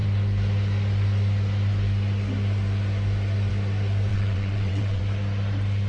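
Haier HWS50-10F2S front-loading washing machine running with its drum turning, giving a steady low electric hum.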